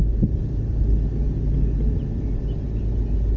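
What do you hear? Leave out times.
Steady low rumble from inside a moving ropeway gondola cabin riding the cable.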